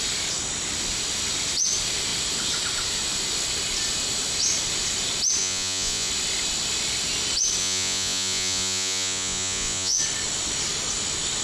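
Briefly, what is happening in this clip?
Tropical forest ambience: a steady high insect hum.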